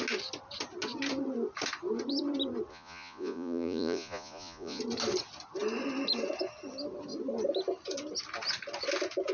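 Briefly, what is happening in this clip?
Pigeon cooing.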